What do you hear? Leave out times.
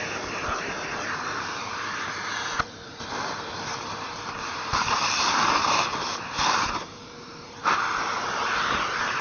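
A vacuum cleaner running, its suction rushing steadily as the nozzle is worked over dusty plastic parts.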